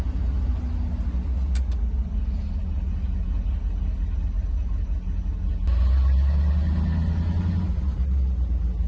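Inside the cab of a loaded 1977 Ford F-150 pickup on the move: engine and road noise as a steady low rumble, growing louder about five and a half seconds in.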